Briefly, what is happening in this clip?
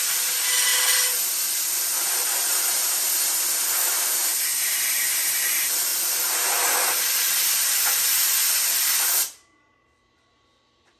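Compressed air blowing from an air line in a loud, steady hiss, used to spin up the rotating aluminium disc.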